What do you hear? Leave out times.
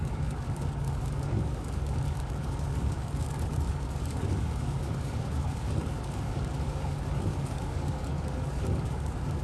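Steady low rumble of road and tyre noise inside a car driving on a wet highway.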